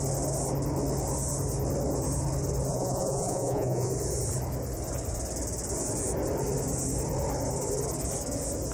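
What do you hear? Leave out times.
Cicadas singing in chorus: a steady, high, slightly pulsing drone.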